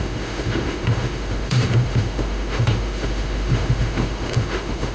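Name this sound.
keyboard latches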